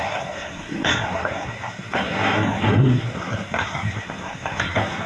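Spoon stirring soup in a pot while cornflour slurry is poured in from a bowl, with irregular clinks and knocks of the utensils against the pot and bowl about once a second. The loudest is a duller knock about two and a half seconds in.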